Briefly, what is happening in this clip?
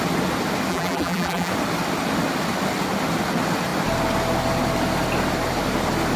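Small waterfall cascading over rocks into a stream, a steady rush of water without a break.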